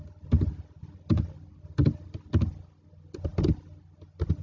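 Computer keyboard keys being typed: about ten irregular clacks, some in quick pairs, as a short word is typed.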